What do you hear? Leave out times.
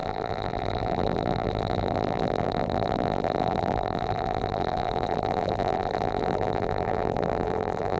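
Go-kart engine running continuously at racing speed, recorded on board, its steady droning note wavering slightly in pitch.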